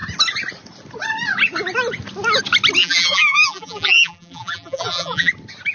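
Young people's high-pitched squeals and laughter: a run of short cries that rise and fall in pitch, loudest about two and a half to three and a half seconds in.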